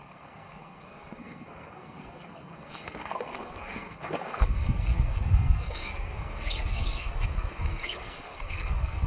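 A steady background hiss with faint high steady tones. About four and a half seconds in, a low buffeting rumble on the microphone sets in and comes and goes in pulses, with a few short high chirps around seven seconds in.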